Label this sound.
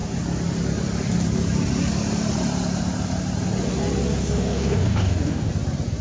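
vehicle engine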